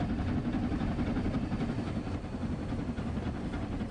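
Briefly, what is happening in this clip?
Sound-fitted model steam locomotives running past on a model railway: steady steam-engine running sound mixed with the wheels running on the track.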